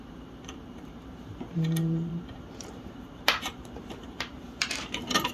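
Small hex key working screws out of a 3D-printed plastic bracket: a scatter of short, sharp metal clicks and ticks in the second half, a few of them louder. A brief low hum about two seconds in.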